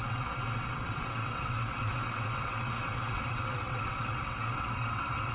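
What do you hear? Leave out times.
HO scale model locomotive running slowly along the track: a steady mechanical drone with a low hum and a few held tones that drift a little in pitch.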